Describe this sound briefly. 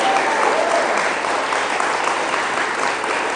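Audience applauding as an applause vote for the motion.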